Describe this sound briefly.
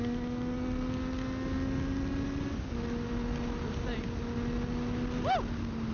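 Yamaha FZ-09's inline three-cylinder engine on a Black Widow carbon-fibre full exhaust with the baffle out, heard from the rider's seat at speed. The revs fall back early.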